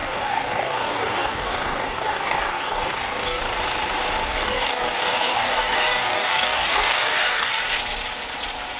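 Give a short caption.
Eurocopter EC135 P2+ helicopter with twin Pratt & Whitney PW206B turboshaft engines and a ducted Fenestron tail rotor, hovering low and air-taxiing. Its rotor and turbine noise runs loud and steady, with a constant whine over a deep rumble.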